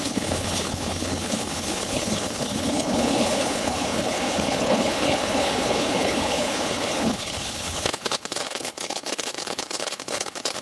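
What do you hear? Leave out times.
Dominator Hot Lips firework fountain spraying sparks.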